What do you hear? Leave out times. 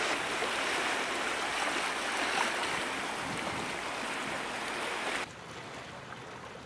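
Steady rushing wash of sea water lapping against a rocky shore.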